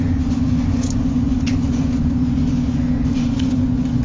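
Handheld electric massager running, a steady vibrating hum with a few faint clicks as it is moved about.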